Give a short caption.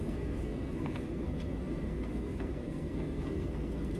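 Steady low rumble inside a Boeing 737-700 cabin as the airliner rolls out and slows on the runway after touchdown.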